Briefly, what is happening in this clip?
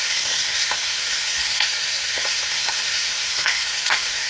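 Chopped onions frying in hot oil in a wide non-stick pan.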